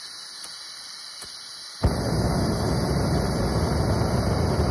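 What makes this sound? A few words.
camp stove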